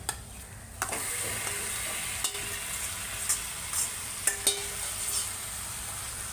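Marinated chicken pieces sizzling as they land in hot butter and oil with fried onions in a kadai: the sizzle starts about half a second in and then runs steadily. A steel spoon clinks and scrapes against the bowl and pan a handful of times as the chicken is scraped in.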